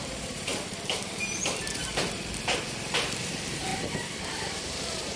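Street traffic: a steady vehicle engine rumble with irregular sharp clicks and knocks over it, most of them in the first half.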